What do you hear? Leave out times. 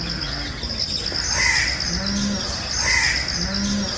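Crows cawing several times outdoors over a steady high-pitched buzz.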